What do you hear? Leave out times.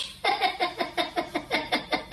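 A person's high voice.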